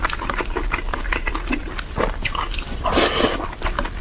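Close-miked chewing of a mouthful of braised pork and rice, with many short wet mouth clicks and smacks. A louder wet mouth sound comes about three seconds in.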